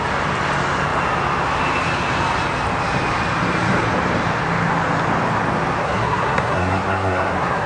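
Steady outdoor background noise, an even rumble and hiss, over a person chewing a large mouthful of sushi roll.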